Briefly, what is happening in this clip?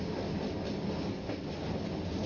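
Passenger train coach running steadily along the track, its wheels clattering over the rail joints.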